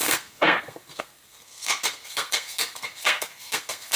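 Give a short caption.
A tarot deck being shuffled by hand.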